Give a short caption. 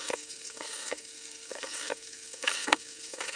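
Cordless drill-driver running in short runs, driving screws one after another into mahogany V-groove panelling: a steady motor whine and hiss broken by brief pauses, with sharp clicks between screws.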